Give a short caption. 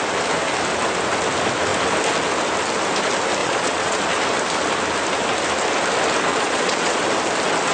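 A steady, even hiss with faint scattered ticks.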